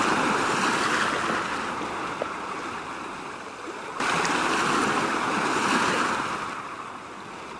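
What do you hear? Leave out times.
Sea surf: a rushing hiss of waves that comes in long surges.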